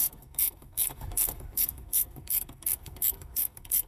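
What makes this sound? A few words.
ratchet wrench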